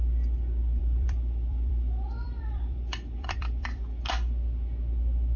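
Hand-handled plastic sixth-scale Hot Toys IG-11 figure: a quick run of sharp clicks and taps about three seconds in, the loudest a little after, as the chest parts are pressed and moved. A low steady hum sits underneath.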